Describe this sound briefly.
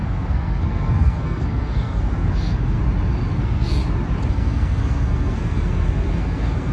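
Steady low outdoor rumble.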